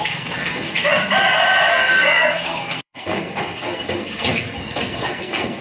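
A rooster crowing once: a single drawn-out call of about a second and a half, starting about a second in and louder than anything else, over faint scattered knocks. The audio drops out for an instant about three seconds in.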